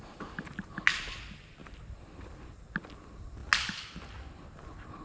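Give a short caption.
A person walking on a paved road with a body-worn camera.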